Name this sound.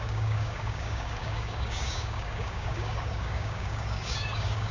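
running water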